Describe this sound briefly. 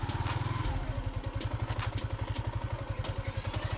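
Yamaha Sniper 150 underbone motorcycle, a single-cylinder four-stroke, running at low speed over a rough, rocky dirt path, with a steady low rumble and frequent rattling knocks as the bike jolts over the bumps.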